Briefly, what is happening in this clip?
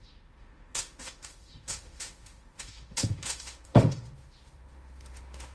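Scattered sharp clicks and knocks of a cat playing with a wand toy on a wooden floor.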